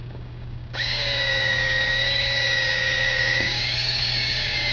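Handheld power drill spinning a 1/4-inch reamer through the bolt holes of an aircraft brake caliper to clean them out. It starts about half a second in and then runs with a steady whine.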